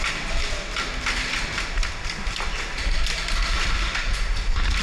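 Irregular sharp snaps and knocks of an indoor airsoft game, a few a second at most, over a low rumble of movement as the player walks with the gun and gear.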